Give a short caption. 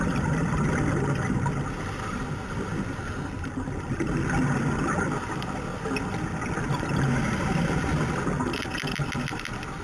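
Underwater sound picked up by a diver's camera.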